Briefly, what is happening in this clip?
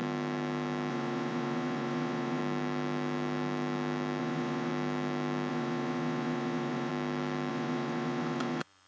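Steady electrical mains hum picked up in the recording, with many evenly spaced tones.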